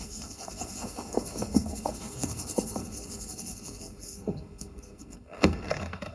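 Sugar poured into a stainless steel mixing bowl: a faint gritty hiss with light ticks of falling grains. Near the end an electric hand mixer switches on with a click and its motor whine rises as it gets up to speed.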